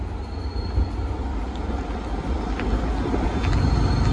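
Ride noise heard from inside a moving auto-rickshaw: a steady low engine and road rumble with light rattles, growing slowly louder toward the end.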